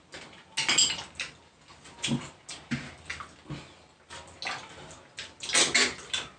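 Wet slurping and lip-smacking as snails in coconut milk are sucked out of their shells and chewed, in short separate bursts.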